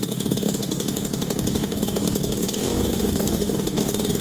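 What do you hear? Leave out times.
Homemade paramotor's Yamaha two-stroke engine (RX100 crankcase, DT125 cylinder) running on a test run after its ignition flywheel was repaired and retimed, revs rising and falling a few times with the hand throttle.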